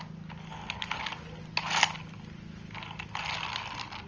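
Plastic toy tanker truck run over rough concrete: its wheels and mechanism rattle and click, with short scrapes, the loudest about two seconds in.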